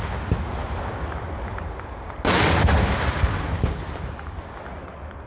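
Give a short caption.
Daytime fireworks.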